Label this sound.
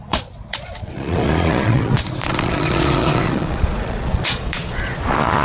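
air rifle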